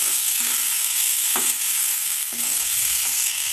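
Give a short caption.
Sliced onion and chopped tomato sizzling in ghee in a non-stick frying pan, with a steady frying hiss. A spatula stirs and scrapes the pan a few times, as the tomato is sautéed until soft.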